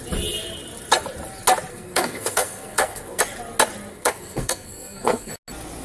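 Sharp wooden knocks, about ten in a row at roughly two a second, as a stick is hammered down to drive a boti blade through a large catla fish.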